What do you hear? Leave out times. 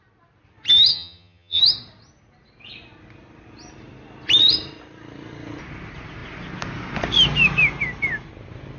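Cucak keling songbird singing a repertoire of female oriental magpie-robin calls.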